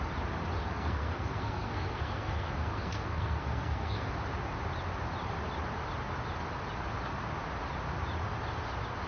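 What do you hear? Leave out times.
Steady outdoor background noise with a low rumble, and faint, short, high bird chirps scattered throughout.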